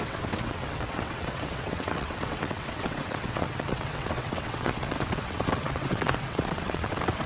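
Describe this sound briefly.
Heavy rain falling steadily, a dense, even patter of drops striking surfaces.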